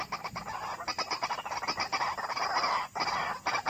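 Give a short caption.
White-breasted waterhens calling.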